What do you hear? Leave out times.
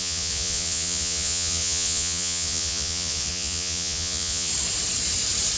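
Gravity-feed compressed-air spray gun hissing steadily as it sprays acrylic paint onto a truck cab.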